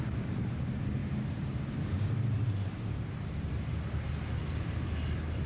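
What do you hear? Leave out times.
Off-road vehicle engine heard from inside the cab, its revs rising and falling again and again as it crawls a rutted dirt trail, over a steady rumble of driving noise.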